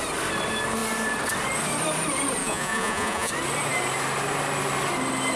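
Volvo BM 4300 wheel loader's diesel engine working as the bucket pushes dirt, the recording sped up five times, so the engine note jumps in pitch every half second or so.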